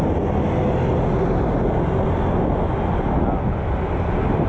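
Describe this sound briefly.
Wind buffeting the microphone of an action camera on a moving bicycle: a steady low rumble.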